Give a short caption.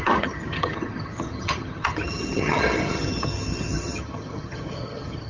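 A few sharp clicks at the Harley-Davidson Road King's controls.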